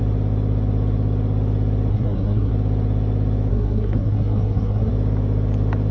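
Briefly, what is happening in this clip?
Steady low mechanical hum of a running motor or machine, unchanging throughout, with a few faint soft clicks.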